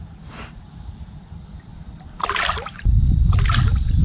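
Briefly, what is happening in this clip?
Water splashing as a redfish is released by hand beside the boat.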